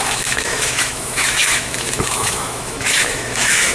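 Dry sphagnum moss and perlite rustling in a few short, soft swishes as they are pressed by hand into a plastic pot around orchid roots, with a single sharp tap a little past halfway.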